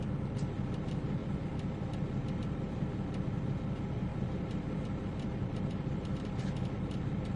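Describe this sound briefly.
Caterpillar C13 diesel engine of a 2007 MCI D4500CL coach running steadily, heard from on board the bus.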